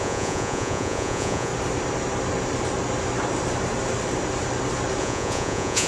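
Steady, even background hiss of room tone, with no distinct sounds standing out.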